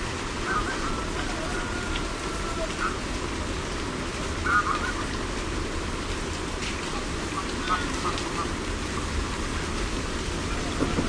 Isle of Mull, UK - wind ... rain ... curlews ... soundscape ...
Wind ... rain ... curlews ... soundscape ... Dervaig lochan ... parabolic on tripod ... bird calls from ... greylag goose ... mallard ... snipe ... greenshank ... redshank ... grey heron ... tawny owl ...
11 September 2007, 05:40